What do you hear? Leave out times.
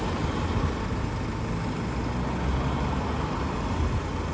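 Single-deck bus engine idling steadily while the bus stands parked, with cars passing on the road alongside.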